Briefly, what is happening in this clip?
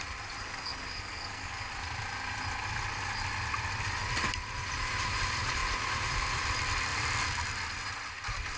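Rental go-kart engine heard from the driver's seat at racing speed, its pitch repeatedly climbing as the throttle opens and dropping back as he lifts for the corners, over a heavy low rumble.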